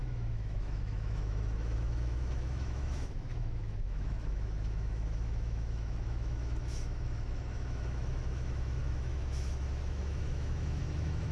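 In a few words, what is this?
truck engine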